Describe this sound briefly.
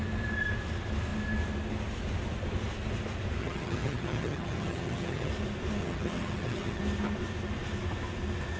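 BNSF freight train's tank cars and covered hoppers rolling past: a steady low rumble of wheels on rail, with thin high wheel squeals that come and go as the cars take the curve.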